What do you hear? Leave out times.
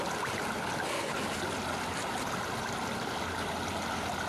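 Shallow river water running steadily.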